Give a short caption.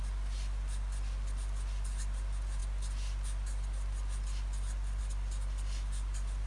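Felt-tip marker writing on paper: faint, short scratchy strokes as words are written out. Underneath, a steady low electrical hum is the loudest sound.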